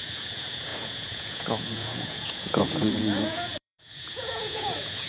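Steady, high-pitched insect chorus droning without a break, with a few faint pitched sounds about two to three seconds in; the sound cuts out briefly just before four seconds in, then returns.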